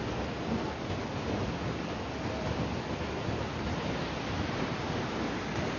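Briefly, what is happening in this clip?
Hailstorm: hail and heavy rain coming down in a dense, steady hiss that does not let up.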